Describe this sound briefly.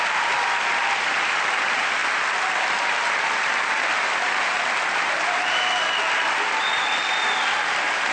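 Large audience applauding steadily in a concert hall.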